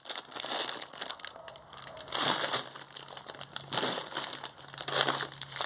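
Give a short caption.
Plastic packets of dry soup pasta crinkling and rustling as they are handled and moved about among other grocery packaging, in uneven spells with short pauses.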